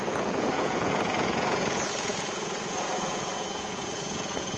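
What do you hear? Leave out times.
Two navy helicopters flying overhead, their rotors and engines making a steady, loud drone.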